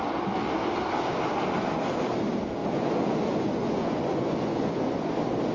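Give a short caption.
Keio 7000 series commuter train running through a station platform without stopping.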